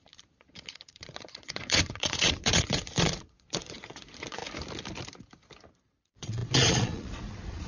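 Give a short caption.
Woven plastic tarp sheet crinkling and rustling with sharp crackles as it is handled and pulled aside from a car window.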